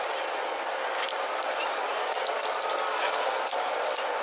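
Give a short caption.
Scattered light clicks and taps from handling an upside-down electric bike, over a faint steady hiss.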